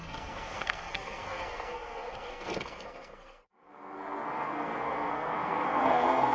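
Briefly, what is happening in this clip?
Road traffic and engine noise picked up by a dashcam, with a few sharp knocks in the first part.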